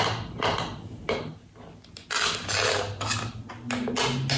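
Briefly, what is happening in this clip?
Close-up mukbang eating sounds: a string of sharp wet mouth clicks and smacks while chewing.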